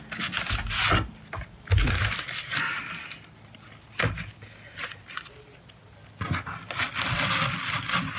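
Paper bag and small herb packets rustling and crinkling as they are handled and opened, in several short spells, with a sharp tap near the middle.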